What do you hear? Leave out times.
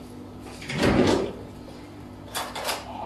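Kitchen handling noises on a countertop.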